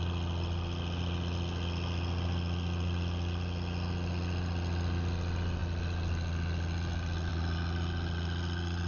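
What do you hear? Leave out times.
Antique farm tractor engine running at a steady speed, a deep, even drone, as it tows a weight sled at a slow crawl.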